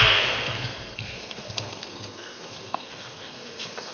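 Clapping in a large, echoing sports hall fading out over about the first second, then a quiet hall with a few faint, sparse taps.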